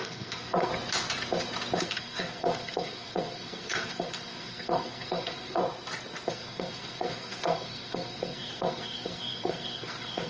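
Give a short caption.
Cordless drill/driver whirring briefly as it backs out an 8 mm bolt holding the plastic coolant reservoir of a Kawasaki KLR 650. Many small clicks and taps follow as bolts, the tool and the plastic reservoir are handled.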